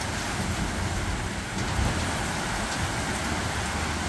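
Heavy rain pouring steadily onto a wet tiled patio and lawn, an even, unbroken hiss of downpour.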